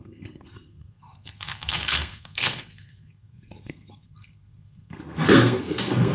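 Pleated paper blind crinkling and rustling as it is handled and folded up, in short crackly bursts about one and a half seconds in, then a louder, longer stretch of crinkling near the end.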